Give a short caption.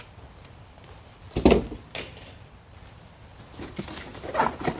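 Handling of the truck's cardboard packaging.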